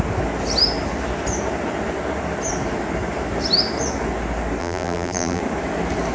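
Short, high chirps of a small bird, repeated about once a second and sometimes in quick pairs, over a steady low background hum. A soft bump near the start.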